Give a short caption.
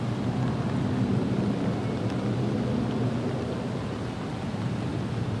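Steady rain, a constant hiss.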